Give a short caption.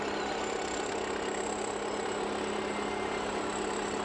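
Crawler bulldozer's diesel engine running steadily.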